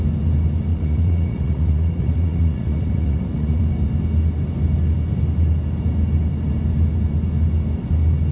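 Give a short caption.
Airliner cabin noise during the landing approach with flaps extended: a steady, deep drone of the jet engines and airflow, with faint steady high whine tones over it.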